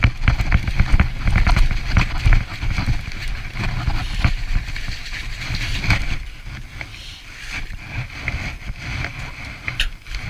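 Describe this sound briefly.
Mountain bike ridden over snowy, rough moorland: wind rumbling on the microphone and the bike rattling and knocking over the bumps.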